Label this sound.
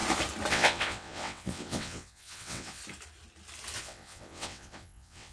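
trash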